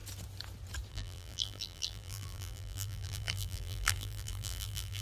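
A horse walking on dry, grassy ground: hooves knocking and tack clicking irregularly over a steady low rumble of wind and phone handling, with a few short high chirps.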